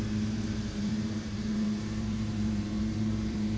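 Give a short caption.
Steady low hum with a faint hiss under it, unchanging: background room tone with no speech.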